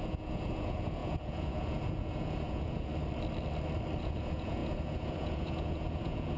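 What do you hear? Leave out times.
Motorcycle engine running steadily at road speed under a loud, even rush of wind and road noise.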